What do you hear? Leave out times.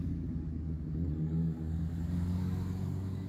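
Motorcycles riding past one after another, engines revving as they accelerate away, the pitch rising in steps through the gears.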